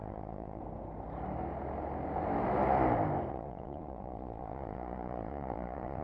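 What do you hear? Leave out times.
Quik GT450 flexwing microlight's Rotax 912 engine running steadily at low power while taxiing.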